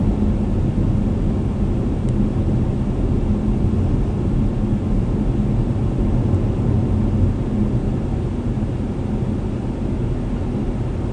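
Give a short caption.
Steady low rumble of a car driving at highway speed, heard from inside the cabin.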